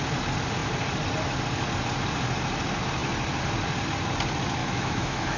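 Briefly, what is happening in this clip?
Fire engines idling nearby, a steady low engine drone.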